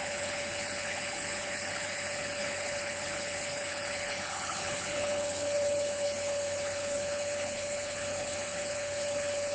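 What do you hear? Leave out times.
Catalytic converter cleaning machine running steadily: a constant whirring hiss with a steady mid-pitched whine over it, unbroken throughout.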